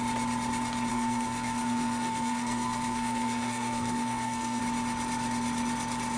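Harbor Freight Central Machinery 10x18 mini wood lathe running with no workpiece, its spindle turning steadily at about 2,100 RPM on the second-highest belt setting. It gives a steady motor hum with a steady whine.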